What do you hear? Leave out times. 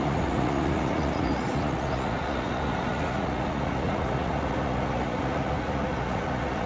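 Diesel engine of a 2000 Sterling truck running steadily while the Supervac hydro excavator's hydraulic boom is worked.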